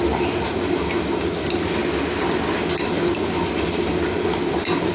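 Metal spoon tapping against a stainless steel saucepan as oil is spooned in: a few sharp clicks, the loudest about three seconds in and again near the end, over a steady low hum.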